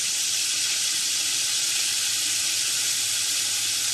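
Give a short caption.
Steady sizzle of hot oil and a little water in an iron kadhai, with dried red chillies and sesame seeds frying in it, as steamed rice dumplings are laid into the pan.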